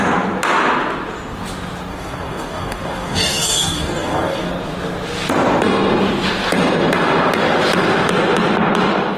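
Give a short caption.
Hammer blows on timber formwork as battens are nailed at the base of a plywood column box.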